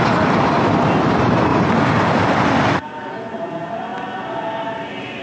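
Loud city street noise, a steady rumbling traffic wash, for about three seconds. It then cuts off abruptly to a much quieter indoor background with a faint steady hum of tones.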